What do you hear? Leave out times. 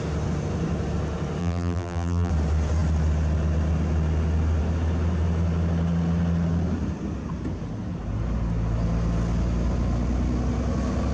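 UD Trucks Quester diesel engine running under way, heard from inside the cab, with road noise.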